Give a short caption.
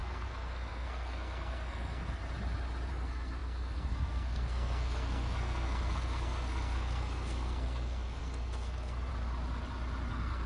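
MAN TGS 24.470 truck's 12.4-litre straight-six diesel idling steadily.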